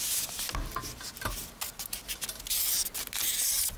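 A sheet of origami paper being handled and folded along its diagonals: paper rustling and rubbing, with a few short crisp crackles as it is creased.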